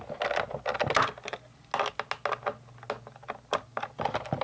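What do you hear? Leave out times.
Light clicks and taps of hands pulling apart bullet connectors on a Honda Grom's plastic rear fender and turn-signal wiring.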